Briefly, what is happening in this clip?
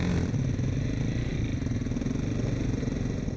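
ATV engine running loudly during a trail ride, with about three sharp knocks from the ride over rough ground.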